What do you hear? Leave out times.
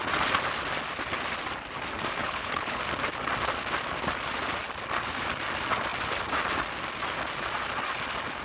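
Running noise of a fast passenger train heard from its open coach door: a steady rushing hiss of wheels on rails and passing air.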